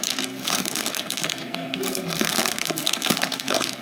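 Plastic bag crinkling as clumps of blue play sand pour from it onto a pile, a dense run of crisp crackles and soft crunches, loudest about two and a half seconds in.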